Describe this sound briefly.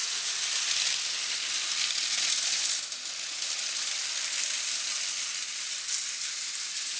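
A Lego train running along plastic track, picked up by a small camera riding on it.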